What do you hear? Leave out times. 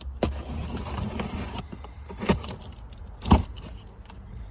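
A large cardboard box being opened by hand: scattered knocks, scrapes and crackles as its tape and flaps are pulled, over a steady low rumble.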